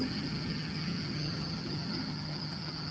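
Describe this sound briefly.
Insects buzzing in a steady high-pitched drone in forest.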